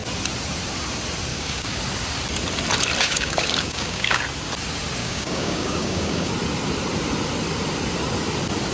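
Waterfall rushing steadily, a dense even roar of falling water, with a few brief sharper sounds about two and a half to three and a half seconds in.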